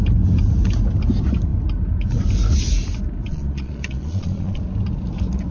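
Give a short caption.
Car driving slowly, heard from inside the cabin: a steady low rumble of engine and tyres.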